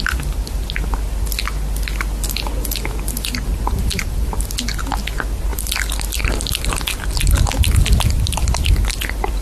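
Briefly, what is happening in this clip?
Rapid, irregular clicks and taps of typing on a smartphone's touchscreen keyboard, over a steady low hum.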